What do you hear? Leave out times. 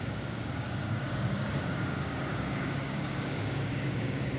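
Diesel engines of pneumatic-tyre and tandem road rollers running steadily as they compact fresh asphalt.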